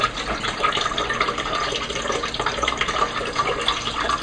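Rum pouring in a steady stream from an upturned bottle into a blender jar that already holds cream.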